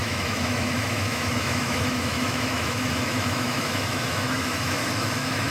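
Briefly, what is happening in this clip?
An airliner's twin jet engines running during a ground engine run-up.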